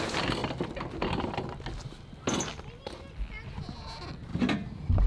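An uprooted dwarf Alberta spruce being handled: its branches and torn roots rustle and crackle. There is a sharp crack about two and a half seconds in and a heavy low thump near the end.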